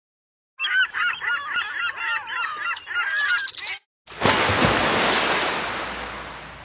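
A flock of birds calling at once, many overlapping squawking calls for about three seconds. After a short gap comes a burst of surf that fades away.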